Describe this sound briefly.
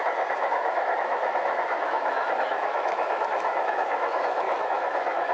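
Large-scale model trains rolling past close by on their track, over a steady background din.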